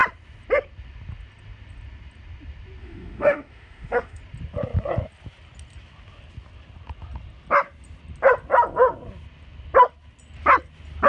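A dog barking in alarm at an inflatable Halloween figure: about a dozen short, sharp barks in irregular clusters with pauses between.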